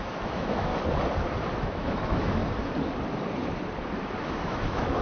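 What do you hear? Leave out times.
Sea waves washing against rocks, with wind buffeting the microphone: a steady rushing noise.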